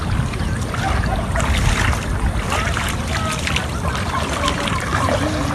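Shallow floodwater splashing and trickling as a cast net is gathered and hauled in by hand, with many small irregular splashes over a steady low rumble.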